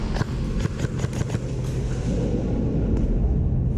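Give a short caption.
Airsoft gunfire.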